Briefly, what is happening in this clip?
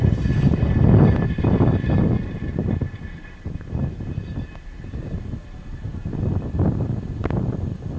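Falcon 9's nine Merlin first-stage engines heard from the ground as a low rumble with crackling.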